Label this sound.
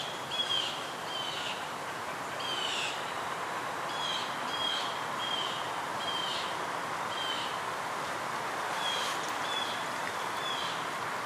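bird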